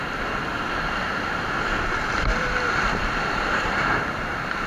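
Whitewater rapid rushing steadily around a raft, with one sharp knock about halfway through.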